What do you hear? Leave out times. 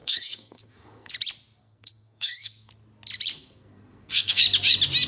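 Long-tailed shrike (cendet) singing a fast, dense run of chirps, trills and varied imitated phrases, with a few brief pauses.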